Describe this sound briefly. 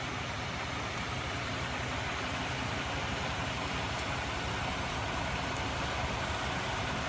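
Homemade magnet engine running steadily, its small 12-volt electric motor spinning the crankshafts and rotating magnet assemblies.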